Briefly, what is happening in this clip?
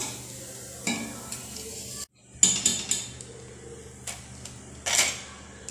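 Metal slotted spoon knocking and scraping lightly against a kadhai while turning and lifting frying potato namkeen.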